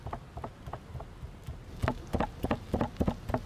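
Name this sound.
rhythmic strokes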